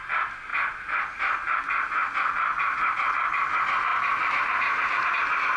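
Sound decoder of a Roco H0 model DB class 50 steam locomotive playing steam exhaust chuffs through the model's small loudspeaker as the engine pulls away. The chuffs quicken from about two a second to a rapid beat that runs together about halfway through.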